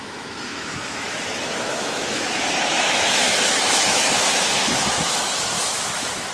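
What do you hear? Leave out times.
Cars driving over a railway level crossing.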